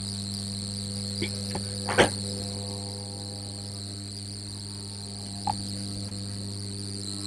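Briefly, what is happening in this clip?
Steady low electrical hum with a high-pitched whine over it, picked up by an open microphone on a video call, with a few faint clicks.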